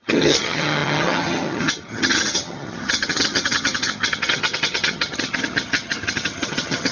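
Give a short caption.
Yamaha Banshee's twin-cylinder two-stroke engine starting: a couple of brief firings.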